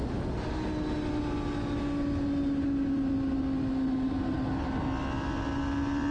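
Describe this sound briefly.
A vehicle engine at high revs lapping a race circuit.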